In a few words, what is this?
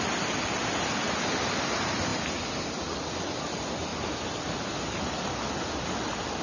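river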